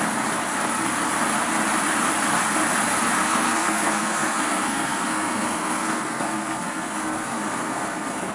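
Electric motor and gear drive of a DCC model steam locomotive running flat out on a rolling road: a steady whirring that eases off over the last few seconds as the throttle is turned down.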